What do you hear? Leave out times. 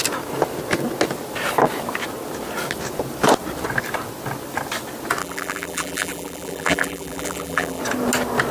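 Irregular small clicks and taps of hand wiring work: a screwdriver fastening wire into a power adapter's screw terminals, and hands handling the plastic case and its parts.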